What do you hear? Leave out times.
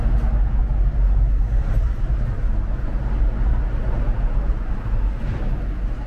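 Steady low rumble of city street traffic.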